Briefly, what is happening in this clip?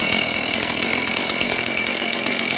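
A small motor running steadily, with a fast rattle and a high whine.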